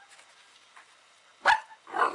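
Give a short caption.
Alaskan malamute puppies barking in play.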